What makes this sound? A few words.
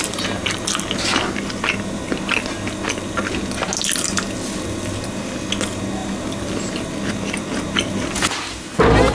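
pie crust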